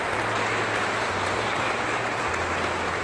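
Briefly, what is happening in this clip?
Wedding guests applauding.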